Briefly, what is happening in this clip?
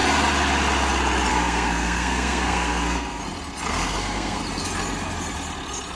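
Diesel farm tractor's engine running hard under load as it drags a trolley loaded with sand through deep mud, a loud steady low hum.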